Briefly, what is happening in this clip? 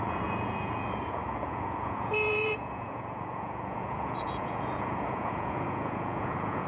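Bajaj Avenger motorcycle running steadily at riding speed, with steady road noise.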